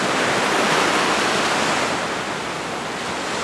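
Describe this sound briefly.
Sea surf: waves breaking and washing up a sandy beach.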